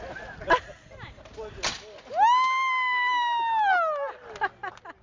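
Two sharp knocks about a second apart, softballs striking at a dunk tank, followed by a loud, long, high-pitched yell from a person, held for about two seconds and falling in pitch at the end.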